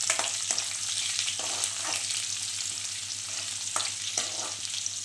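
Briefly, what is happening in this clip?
Chopped onion, curry leaves and dried red chillies sizzling in hot oil in a metal kadai, in a tempering of mustard seeds and urad dal, with a steady hiss and frequent sharp crackles.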